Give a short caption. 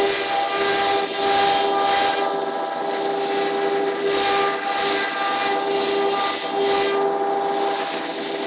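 CNC router cutting into a wooden panel: a steady high spindle whine under hissing cutting noise that swells and fades as the bit moves through the wood.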